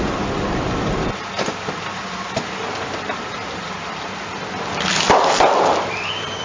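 Two sealed snack packets of peanuts bursting under a slowly rolling car tyre: two loud sharp pops in quick succession a little over four and a half seconds in, over the steady running of the car.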